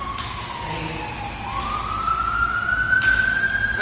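A distant siren wailing: its pitch slides slowly down, then climbs again through the second half.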